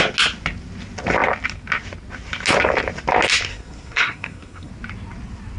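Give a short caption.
A Labrador mix chewing a plastic water bottle toy.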